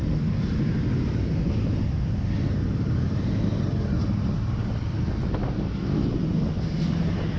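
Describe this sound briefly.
Motorcycle engines running in a riding convoy, a steady low rumble with wind buffeting the microphone.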